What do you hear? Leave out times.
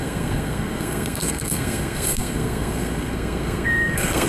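Subway train interior: a steady low rumble and hum.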